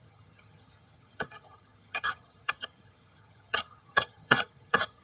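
Wooden spoon stirring curry in a small steel pan. A series of short scrapes and knocks against the pan begins about a second in.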